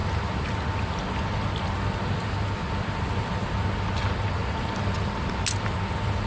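Steady rushing of a flowing river with a low rumble underneath. About two-thirds through there is a single sharp click, and near the end a dull thump.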